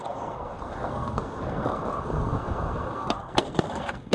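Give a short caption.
Skateboard wheels rolling over rough, cracked concrete, with several sharp clacks of the board popping and landing.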